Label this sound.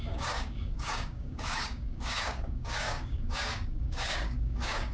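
pet brush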